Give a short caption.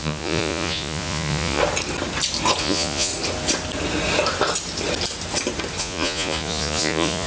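Close-miked eating sounds: wet chewing and lip smacking, with many irregular sharp wet clicks, as baked tilapia and cheesy chile relleno are bitten and chewed.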